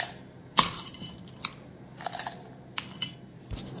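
A metal spoon clicking and scraping against a drinking glass and the Oreo wrapper lining it as crushed Oreo crumbs are spooned in: a handful of light, scattered clicks, the sharpest a little under a second in.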